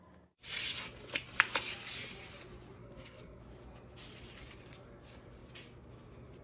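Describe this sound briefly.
Paper baking liner rustling and crinkling as it is picked up and handled, with a few sharp light clicks. A steady low hum runs underneath.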